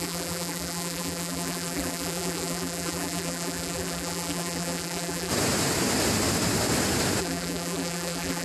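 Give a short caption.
Waterfall: water rushing steadily over rock ledges, a loud, even noise with no break.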